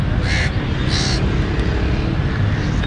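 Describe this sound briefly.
Crows cawing.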